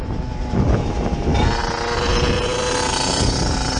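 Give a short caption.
Small supermoto motorcycle engines revving hard, their pitch climbing and dropping again and again through gear changes, as one bike is held up on its back wheel in a wheelie. Wind rushes over the microphone.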